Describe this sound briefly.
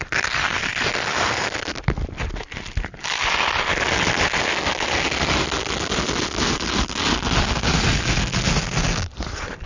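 A Velcro hook-and-loop fastener being slowly peeled apart close to the microphone: a loud, dense crackling rip.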